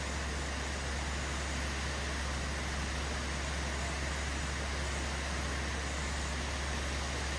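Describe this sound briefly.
High-pressure cleaning nozzle spraying water in a steady hiss, over the steady low drone of the sewage truck's engine driving the high-pressure water pump.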